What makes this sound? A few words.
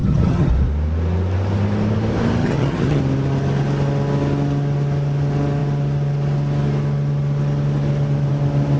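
airplane engine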